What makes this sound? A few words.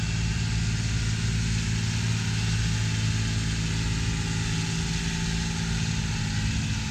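tractor engine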